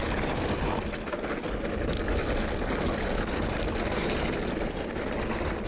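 Wind rushing over a helmet- or bike-mounted action camera's microphone as a mountain bike rolls down an off-road track: a steady, loud low rumble with the rattle of tyres and bike over rough ground.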